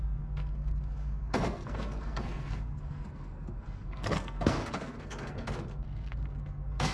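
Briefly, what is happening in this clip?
Pieces of scrap metal being thrown off a pickup truck onto a scrap pile, landing in a series of irregular clattering crashes over a steady low hum.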